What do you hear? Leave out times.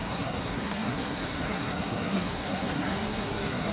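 Typhoon wind and rain blowing hard and steadily outside a window screen.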